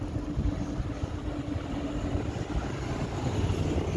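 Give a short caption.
Street traffic: a car's engine hums steadily.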